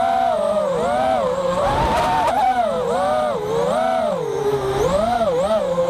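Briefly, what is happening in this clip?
FPV racing quadcopter's brushless motors and propellers whining.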